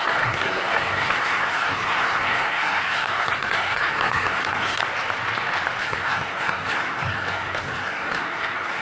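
Large audience applauding, a dense steady clapping with a few sharp single claps standing out, easing off slightly near the end.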